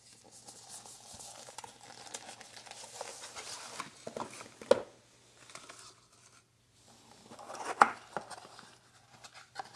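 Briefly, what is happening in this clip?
Cardboard knife packaging being handled and opened: paper and card sliding and rustling, with a few sharp knocks.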